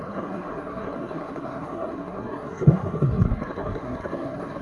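A jet boat's outboard motor running steadily, with a dull thump about three seconds in.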